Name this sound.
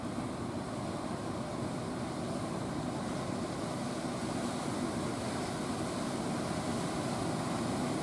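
ocean waves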